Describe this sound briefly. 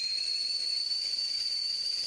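A high-pitched whistle over a hiss, holding one tone whose pitch slowly rises.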